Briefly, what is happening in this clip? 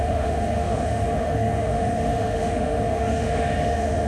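Boeing 737-800's CFM56-7B engines at climb thrust, heard inside the cabin.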